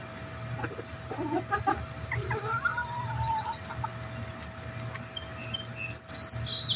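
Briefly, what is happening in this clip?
Backyard hens clucking softly and making low murmuring calls while they forage on the grass.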